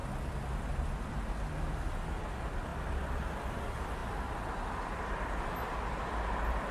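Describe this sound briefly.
Road traffic noise: a steady wash of passing motor vehicles with a deep engine rumble underneath, no single vehicle standing out.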